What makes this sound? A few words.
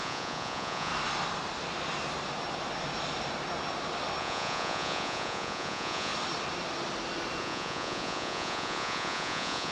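jet engine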